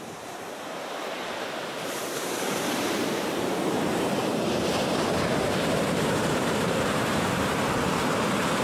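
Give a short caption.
Ocean surf breaking and washing up the beach, with wind on the microphone.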